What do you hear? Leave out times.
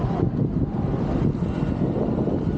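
Wind buffeting the microphone of a camera riding on a moving bicycle: a loud, steady, rough low rumble.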